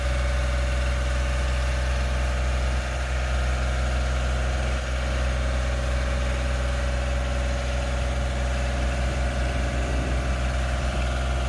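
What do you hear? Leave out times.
Genie S-40 boom lift's engine running at a steady speed while the boom is operated from the platform.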